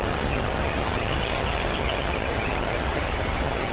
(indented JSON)
{
  "title": "Jalan Similajau National Park, Bintulu, Sarawak, Maleisië - songbird and sea in Similajau NP",
  "date": "2007-12-29 18:21:00",
  "description": "small black and white birds with relatively big voices at the sseaqside inb Similajau National Park. We called them magpie finch, because that's what they look like to an European swampdweller. Similajau is a quiet amazing place ideal to relax.",
  "latitude": "3.35",
  "longitude": "113.16",
  "altitude": "10",
  "timezone": "Asia/Kuching"
}